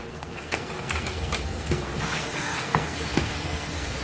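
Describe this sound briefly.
Ground masala paste and sliced onions frying in hot oil in a pan, stirred and scraped with a silicone spatula.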